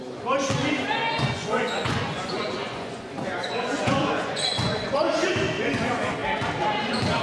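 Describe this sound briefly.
Basketball game play on an indoor court: a ball bouncing on the hardwood floor amid players' and spectators' voices calling out, echoing in a large hall.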